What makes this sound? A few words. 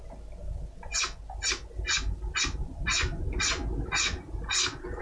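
tablet stylus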